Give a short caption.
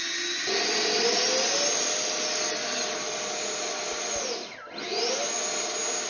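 Electric ducted fan run up on a thrust test stand through a 3D-printed thrust tube, its whine rising steadily in pitch.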